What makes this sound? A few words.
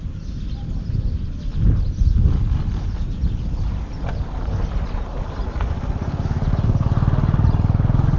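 wind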